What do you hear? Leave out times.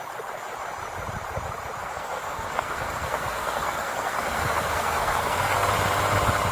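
Power drill spinning a freshly rebuilt Eaton M45 roots supercharger in reverse.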